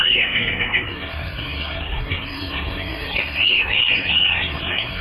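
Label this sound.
songbird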